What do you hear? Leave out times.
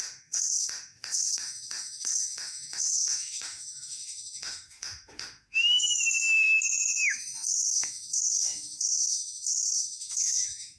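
A caged blue nuthatch (rambatan Doraemon) calling.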